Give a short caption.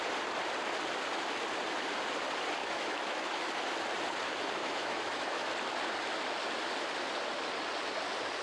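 Rushing water of a river by a waterfall.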